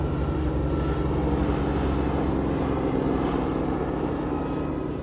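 Bell 47 Sioux and a second helicopter flying past together: a steady, fast rotor beat over engine drone, easing off near the end.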